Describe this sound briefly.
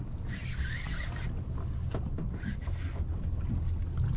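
Steady low hum of a fishing boat's idling engine.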